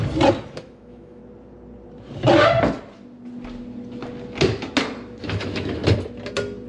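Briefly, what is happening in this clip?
Kitchen handling noises: a dishwasher door and rack are opened and handled, with dishes clattering and a string of knocks and clunks.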